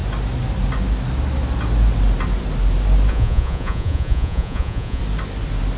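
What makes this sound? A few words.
clock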